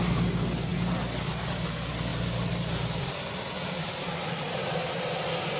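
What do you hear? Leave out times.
EcoJet concept car's helicopter gas-turbine engine, a Honeywell LTS101, running loudly and steadily.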